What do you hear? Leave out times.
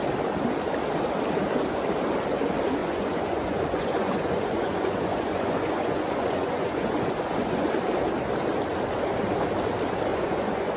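Shallow river flowing, a steady, even rush of water.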